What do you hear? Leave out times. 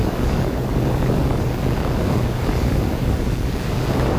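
Yuneec Q500 quadcopter's electric motors and propellers running steadily in flight, heard close up from the drone's own camera: a continuous buzzing hum whose pitch wavers slightly as the drone manoeuvres.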